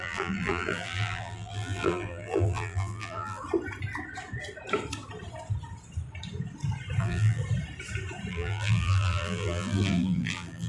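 Knife blade scraping scales off a wet fish on a wooden chopping block: a wet scraping with many quick clicks. The blade knocks sharply on the block about 1.5 and 4.5 seconds in.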